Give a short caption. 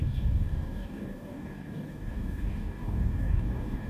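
Nature-sounds tape played back on a Unitra Uwertura M1417S reel-to-reel tape recorder.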